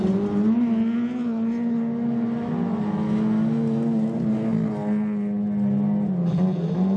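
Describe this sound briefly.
Autocross racing car's engine running hard at high revs on the dirt track.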